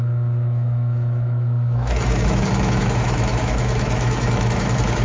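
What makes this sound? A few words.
sewing machine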